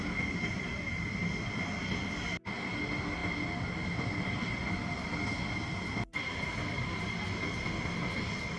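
Jet engines of F-16 fighter jets running at idle: a loud, steady whine with a fixed high tone over a rumble, broken by three brief dropouts in the sound.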